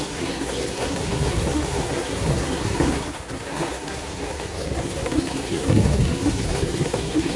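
Wind rumbling on the microphone of a moving bicycle, coming in gusts, over a steady low hum, as a minivan passes close alongside. A few faint bird chirps.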